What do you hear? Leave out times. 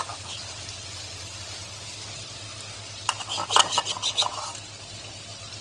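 Onion, tomato and green-chilli masala sizzling gently in a nonstick frying pan.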